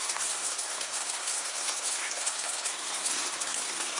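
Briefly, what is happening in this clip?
Steady rain falling, a hiss full of fine raindrop patter.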